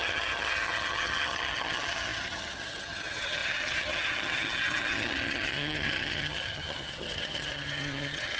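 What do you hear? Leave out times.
N gauge model train running along the track: the locomotive's small electric motor and gears whirring, with the rolling noise of the wheels on the rails. It swells and eases as the train moves along the layout.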